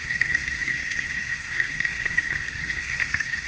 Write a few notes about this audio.
Hydrophone recording of the Rokytka river. The recording became a part of the sound installation "Stream" at the festival M3 - Art in Space in Prague, 2019